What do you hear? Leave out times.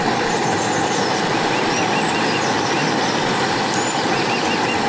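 Samosas deep-frying in hot oil, a steady sizzle.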